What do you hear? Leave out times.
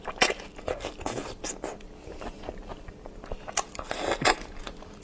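Close-up eating sounds of raw marinated prawns: shells cracking and tearing as they are peeled by hand, with wet chewing and crunching in an irregular stream of sharp clicks, over a faint steady hum.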